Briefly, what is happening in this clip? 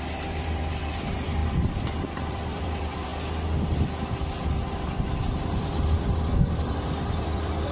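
Branson 2505H compact tractor's diesel engine running steadily while its BH95 backhoe digs out a tree stump.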